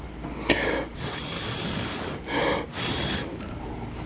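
A few light metal clicks of needle-nose pliers on the alternator's stator wire leads during soldering, then two short breaths, about one second and two and a half seconds in.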